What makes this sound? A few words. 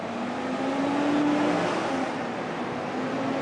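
engine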